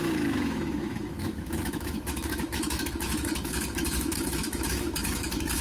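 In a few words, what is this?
boat engine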